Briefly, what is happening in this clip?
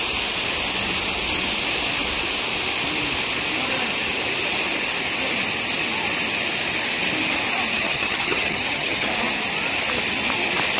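Steady rushing hiss of water falling from a cliffside waterfall.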